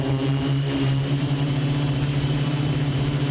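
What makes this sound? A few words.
quadcopter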